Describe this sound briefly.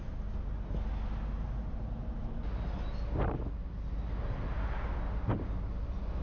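Inside a moving bus: engine and road noise as a loud, steady low rumble.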